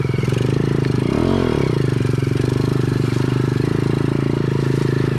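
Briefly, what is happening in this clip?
Underbone motorcycle engine running steadily, its pitch rising and falling slightly with the throttle.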